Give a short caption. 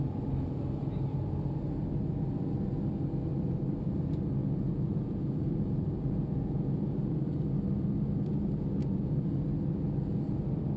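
Party fishing boat's engine running with a steady low rumble.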